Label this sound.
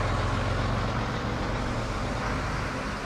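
bus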